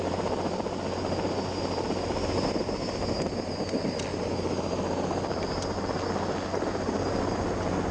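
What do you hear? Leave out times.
Sikorsky S-58T helicopter hovering close overhead, its rotor and turbine engines running steadily, with a steady high whine over the rotor noise.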